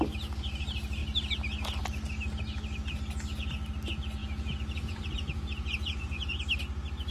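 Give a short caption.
A brooder full of broiler chicks peeping continuously: a dense chorus of short, high cheeps from many birds at once, over a steady low hum.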